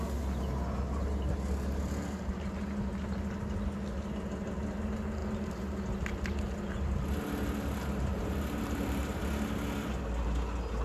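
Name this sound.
tow tractor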